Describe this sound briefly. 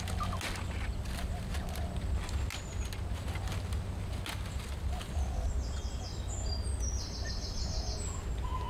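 Dry brushwood twigs snapping and rustling as they are broken off by hand, a dozen or so sharp cracks at uneven intervals.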